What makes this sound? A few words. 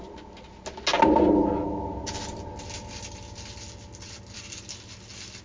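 packaging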